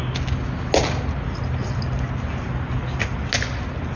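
A pitched baseball popping loudly into the catcher's mitt about a second in, followed near the end by a second, fainter snap, over a steady low outdoor rumble.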